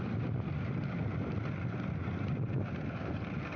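Motorcycle engine running steadily at riding speed, with wind buffeting the microphone.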